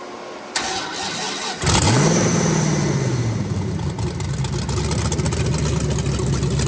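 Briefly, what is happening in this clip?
LS V8 engine in a VW Bug sandrail being cranked and started.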